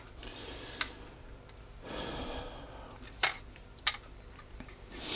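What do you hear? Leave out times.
Small plastic camcorder parts and tools being handled on a work desk during disassembly.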